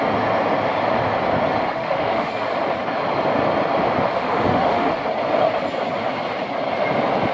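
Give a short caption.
A train passing on the railway.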